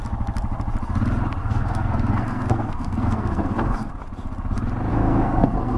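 Yamaha XT 600 E's single-cylinder four-stroke engine running under throttle up a steep rocky climb, with rocks clattering and knocking under the tyres.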